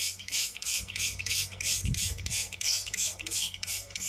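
Hand-pumped trigger spray bottle spritzing liquid onto a sopropo vine in quick repeated hissy squirts, about four a second. A single low bump of handling about two seconds in.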